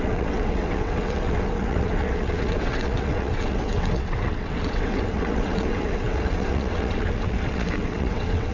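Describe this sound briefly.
Mountain bike rolling steadily over a rough dirt road: tyres crunching on loose grit and the bike rattling over bumps, with wind rushing on the microphone.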